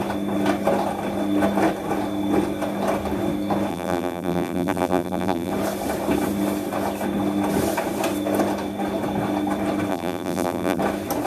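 Bosch front-loading washing machine's drum motor running in a wash tumble, a steady hum with wet laundry turning over in the drum. The motor cuts out suddenly near the end and the drum comes to rest.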